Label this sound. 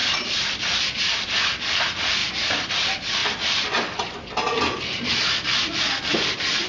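scraping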